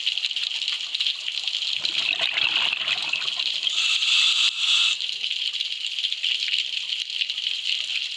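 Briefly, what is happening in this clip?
A scuba diver's regulator heard underwater.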